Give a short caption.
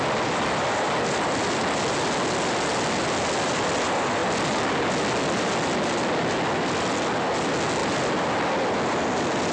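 Loud, steady rush of wind over the microphone mixed with the running noise of a vehicle moving at speed.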